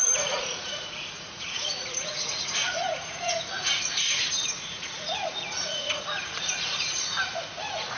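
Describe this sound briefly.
Flock of tundra swans and Canada geese calling, many short calls and honks overlapping without a break.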